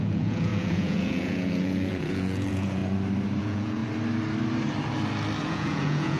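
A field of mini-truck race trucks running together around a short oval. Several engines are heard at once, their pitches drifting up and down as the pack goes through the turn.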